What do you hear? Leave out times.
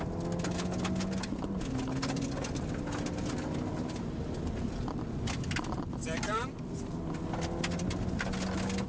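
Ford Fiesta ST's turbocharged 1.6-litre four-cylinder engine pulling along a gravel road, heard from inside the cabin. The engine note climbs and drops back at each gear change over a steady rumble of tyres on gravel. A few short rising whines come through now and then.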